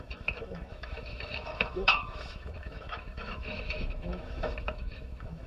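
Scattered sharp knocks and clicks from work on a metal launch tower, the loudest a little past one and a half seconds in, over faint distant voices and a low wind rumble on the microphone.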